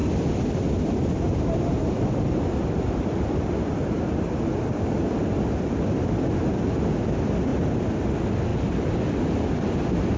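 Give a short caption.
Ocean surf breaking on the beach, a steady even roar, with wind buffeting the microphone.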